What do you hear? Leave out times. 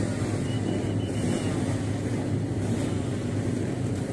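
Several road-racing motorcycles' engines running together on the starting grid: a loud, steady engine drone with many short rises.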